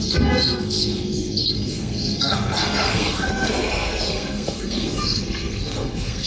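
Birds calling: a rooster-like crowing call from about two and a half seconds in, over scattered chirps from small birds. A dull thump a little under half a second in is the loudest sound.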